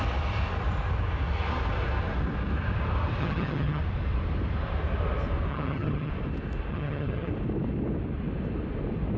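Jet engines of a Boeing 737-800 at takeoff thrust on the takeoff roll: a loud, steady rumble that grows duller as the jet pulls away. The engines are CFM56-7B turbofans.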